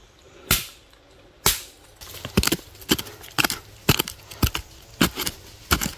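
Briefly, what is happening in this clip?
A long-handled hoe chopping into earth and roots to dig out a bamboo shoot: three spaced strikes.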